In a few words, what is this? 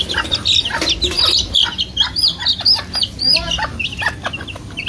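chick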